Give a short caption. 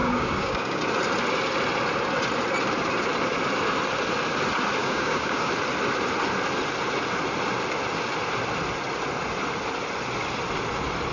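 Train of empty wagons hauled by a British Rail Class 03 diesel shunter.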